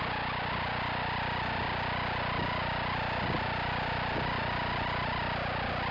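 Electric motor and propeller of a Parkzone Spitfire RC plane in flight, heard from its onboard camera: a steady high whine that wavers slightly in pitch with the throttle, over a constant rush of air.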